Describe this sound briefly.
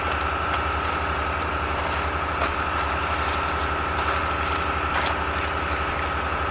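An engine running steadily at a constant speed throughout.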